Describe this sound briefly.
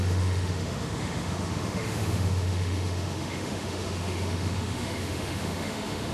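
Freight cars of a manifest train, covered hoppers, boxcars and tank cars, rolling steadily past with a continuous low rumble and clatter of wheels on the rails.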